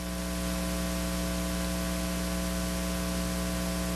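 Steady electrical mains hum with a layer of hiss from the microphone and sound system, unchanging apart from a slight rise in level in the first second.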